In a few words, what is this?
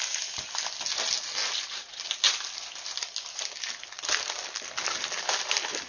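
plastic bag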